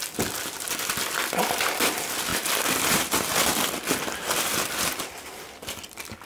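Packaging crinkling and rustling as bike parts are handled, with scattered light clicks; it stops about five seconds in.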